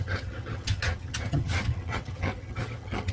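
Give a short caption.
A dog panting.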